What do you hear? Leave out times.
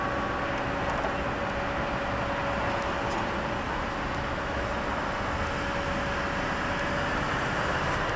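Kobelco SK200 crawler excavator's diesel engine running steadily as the arm lifts and swings a concrete box culvert section on a strap. Its tones shift as the work goes on.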